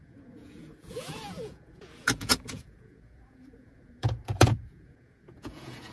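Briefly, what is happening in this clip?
A string of sharp clicks and knocks from hands working a Geely Xingrui's cabin controls and trim: door-panel switches and the centre-console storage.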